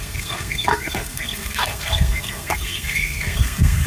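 Chickens clucking and calling in the background, many short calls in quick succession, over a low steady rumble, with a few soft knocks near the middle.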